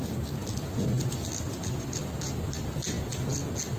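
Fingertips and long fingernails rubbing and scratching through short hair against the scalp during a head massage: irregular soft crackles and rustles, with a sharper one about three seconds in.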